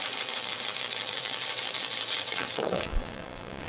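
Motorized film rewinder running steadily with a fast rattle, winding Super 8 film through a hand-held cleaning cloth. It stops about two and a half seconds in, followed by a few light clicks and knocks.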